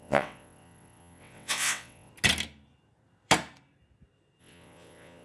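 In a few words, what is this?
knocks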